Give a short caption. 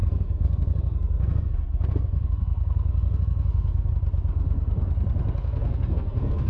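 Yamaha V Star 1100 Silverado's air-cooled V-twin engine running steadily as the cruiser rides along at low speed, a deep low rumble heard from the pillion seat.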